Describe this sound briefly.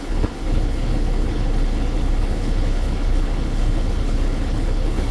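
Paccar 12.9-litre inline-six diesel engine of a 2015 Peterbilt 389 idling, heard from inside the cab.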